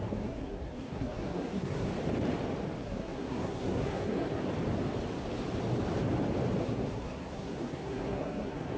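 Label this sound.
sea waves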